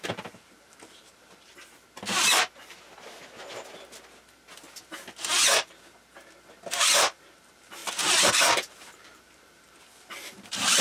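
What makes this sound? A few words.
cordless drill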